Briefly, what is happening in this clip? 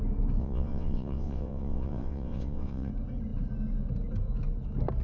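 Steady low road and engine rumble inside a moving car, picked up by a dashboard camera.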